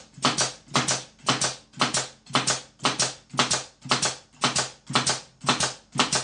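Pneumatic pin nailer firing pins into a wooden block in a fast, even series: about fourteen sharp shots, nearly two a second.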